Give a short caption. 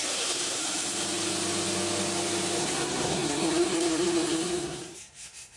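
A hand plane takes about a dozen separate shaving strokes off a wooden handle blank.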